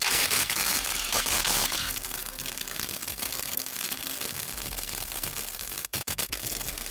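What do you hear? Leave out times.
Stick (arc) welding.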